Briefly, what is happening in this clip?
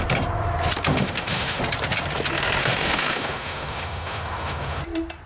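A 1980 Suzuki RM125 dirt bike being rolled off a pickup bed down a metal loading ramp, with knocks, clanks and rattles of the bike on the ramp and crunching of dry leaves underfoot.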